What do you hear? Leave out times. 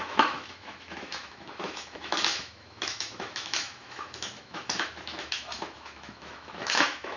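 Empty plastic water bottle crinkling and crackling in quick, irregular snaps as a puppy chews, paws and pushes it around.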